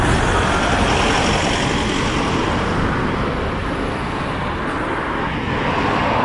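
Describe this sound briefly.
Street traffic: vehicles passing by over a steady traffic hum.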